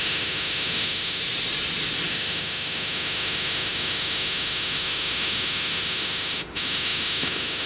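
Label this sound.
airbrush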